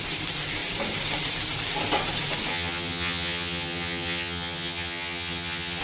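Shredded cabbage, carrot and capsicum sizzling in oil in a metal wok (kadhai) as they are stir-fried and tossed with a silicone spatula: a steady frying hiss with light scrapes of the spatula and a short knock about one and a half seconds in.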